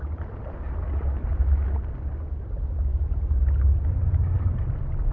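Underwater sound of scuba divers breathing on regulators: a low, surging rumble of exhaled air bubbles.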